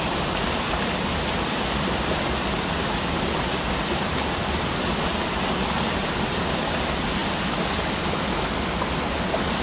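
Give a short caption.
Stream water pouring over a low concrete weir into the pool below, a steady even rush that does not change.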